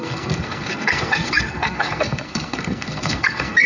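Cavapoo puppies whining and yipping at the pen fence: a quick run of short high calls that starts about a second in and is loudest near the end.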